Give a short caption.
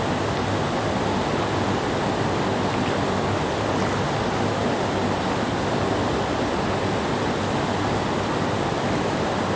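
Whitewater rapids on Silver Creek pouring over a rock ledge: a steady, full rushing roar of tumbling water with no change in level.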